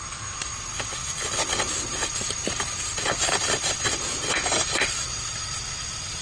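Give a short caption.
Bow drill being worked: a hazel spindle rubbing in an ivy hearth board under a scallop-shell bearing block, driven back and forth by a wool cord.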